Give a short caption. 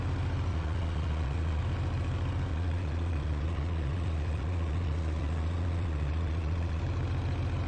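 Oliver 1850 tractor engine idling steadily, heard close up.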